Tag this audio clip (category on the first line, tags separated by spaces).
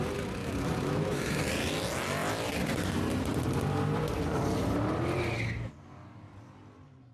Soundscapes > Other
2025 Drag